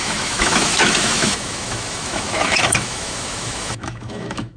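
Television static hiss with glitchy crackles, used as a signal-loss effect. It cuts off about four seconds in, leaving a faint crackle that dies away.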